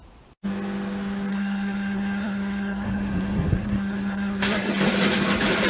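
An electric apple mill starts just under half a second in, its motor running with a steady hum. About four and a half seconds in, a loud rough grinding joins the hum as apples are pulped.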